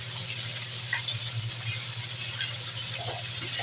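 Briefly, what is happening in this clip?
Battered chicken pieces deep-frying in hot oil in a wok: a steady sizzle with scattered small pops.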